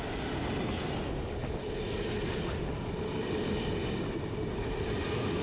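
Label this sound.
train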